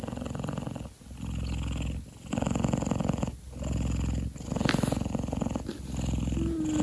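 F2 Savannah cat purring loudly while asleep and content. The purr comes in about six phrases of roughly a second each, breaking briefly between breaths.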